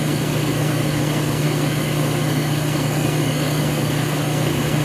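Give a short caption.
Hoover Caddy Vac U5117 900 vacuum cleaner with its 12-amp, 20-blade-fan motor on new bearings switched on, starting suddenly and running steadily at full power, drawing close to 12 amps.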